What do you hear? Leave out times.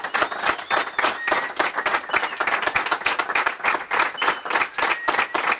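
Live audience applauding, a dense, steady run of many hands clapping.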